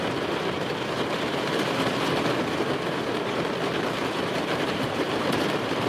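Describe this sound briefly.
Heavy rain falling steadily on a vehicle's roof and windows, heard from inside the cab as an even, unbroken patter.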